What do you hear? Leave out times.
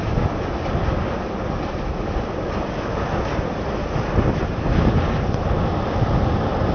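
Steady wind buffeting an action camera's microphone on a moving car, mixed with the hiss of tyres on a wet road.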